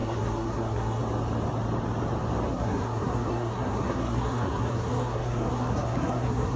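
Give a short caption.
Motorcycle engine running steadily at high revs under load as the bike speeds up past 90 km/h, with heavy wind noise over the microphone.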